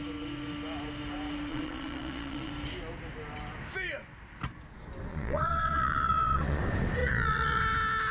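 Riders on a slingshot reverse-bungee ride screaming as they are launched into the air: two long held screams, the second higher, with wind rushing over the microphone. Before the launch a steady machine hum stops about two and a half seconds in, and a sharp click follows shortly before the screams.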